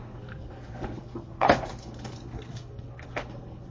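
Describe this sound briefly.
Gloved hands opening a trading-card box: scattered clicks and rustles of cardboard and plastic wrapping.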